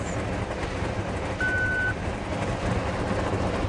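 Steady rumble of a night-train passenger coach running, heard inside the compartment. About one and a half seconds in, a handheld card terminal gives a single short beep as a contactless phone payment is made.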